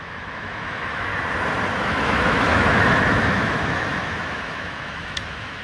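A wave breaking and washing up a sandy beach: a rush of surf that swells for about three seconds, then fades, with a faint click near the end.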